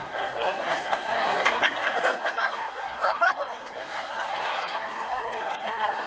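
An audience laughing, many voices overlapping, with the laughter peaking in the middle.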